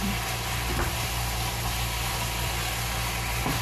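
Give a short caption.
Chicken pieces frying in spiced tomato masala in a nonstick wok over a gas flame, sizzling steadily while a spatula stirs them, with occasional sharp taps of the spatula against the pan.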